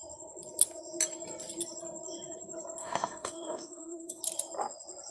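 A metal spoon stirring egg mixture in a ceramic bowl, clinking and scraping against the bowl in a few sharp clicks spread through the stirring.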